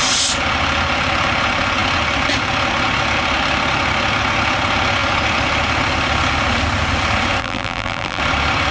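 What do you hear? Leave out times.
Truck engines running.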